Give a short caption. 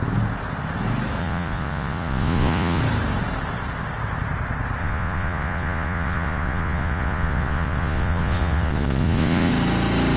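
Road vehicles passing one after another over a steady background hiss: three passes, each swelling and fading.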